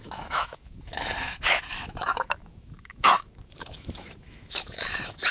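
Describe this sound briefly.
French bulldog growling in irregular bursts during rough play.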